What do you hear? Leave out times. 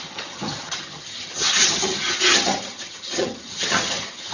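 Plastic wrapping rustling and crinkling in repeated bursts as it is pulled off a new coffee machine.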